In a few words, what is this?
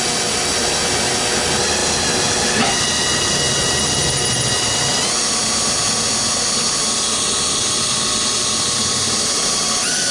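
cordless drill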